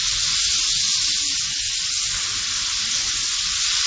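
Meat sizzling in a hot grill pan on a gas stove: a steady, even frying hiss as the pieces are laid in.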